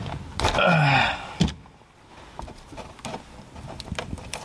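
Clicks and rustles of a car stereo wiring harness being handled and connected, with one loud sharp click about one and a half seconds in and smaller clicks after it, plus a brief murmur of a voice just before.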